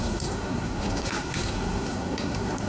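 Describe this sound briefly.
DDR RAM sticks being pushed into a motherboard's DIMM slots, with several sharp clicks and plastic handling rattles as the modules seat and the slot latches snap shut.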